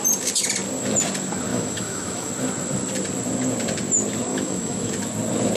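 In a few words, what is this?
hummingbird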